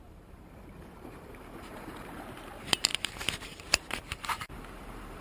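Outdoor waterfront ambience: a steady low rumble of wind and background noise, broken about two and a half seconds in by a quick run of sharp clicks and knocks lasting nearly two seconds, after which the sound changes abruptly.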